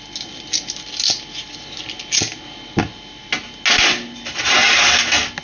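Light clicks and taps of metal on a metal tray, then a sharp click with a thud and about a second of hissing as the small salt-shaker alcohol stove is relit with a lighter.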